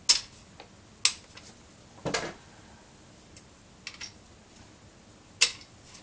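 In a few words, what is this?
backplate bolts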